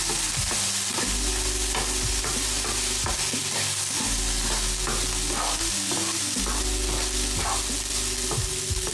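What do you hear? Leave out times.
Fried rice with onion and carrot sizzling in oil in a non-stick frying pan over high heat, stirred with a metal spoon that clicks and scrapes against the pan many times.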